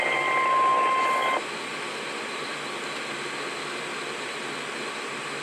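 NOAA Weather Radio warning alarm tone, a single steady beep of about 1050 Hz, sounding the start of a severe thunderstorm warning. It cuts off sharply about one and a half seconds in, leaving a steady hiss from the broadcast feed.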